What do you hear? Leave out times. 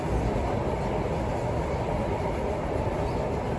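Interior running noise of a North East Line metro train travelling through its tunnel, heard from inside the carriage.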